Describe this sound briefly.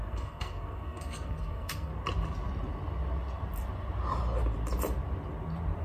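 Eating kina, New Zealand sea urchin roe, from a plastic pottle: a metal fork clicks and scrapes against the tub several times between soft wet chewing sounds, over a low steady hum.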